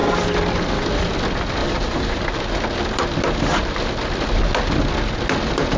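Old CRT television being handled: several sharp clicks over a steady faint hiss, then a louder click at the very end as the set switches on.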